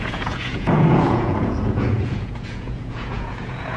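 A sheet of paper being handled and slid across a painted wooden dresser top: a soft, uneven rustling, a little stronger about a second in.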